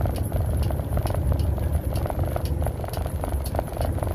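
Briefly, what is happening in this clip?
Cab noise of a vehicle driving at highway speed.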